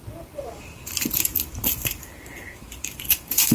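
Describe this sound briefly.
Scratchy rustling and scuffling as a kitten bats at and grabs a fluffy wand toy swept across a carpet, in several short bursts.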